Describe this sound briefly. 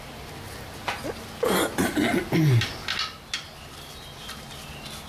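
Sump plug with a new copper washer being handled and started into the oil pan by a gloved hand.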